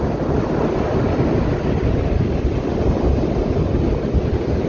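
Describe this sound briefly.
Baltic Sea surf breaking and washing up a sandy beach: a steady rush of waves with a low rumble underneath.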